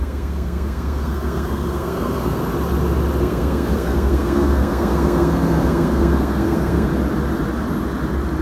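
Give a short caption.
Toll-road traffic: buses, trucks and cars passing at speed, a steady rumble of engines and tyres on wet asphalt.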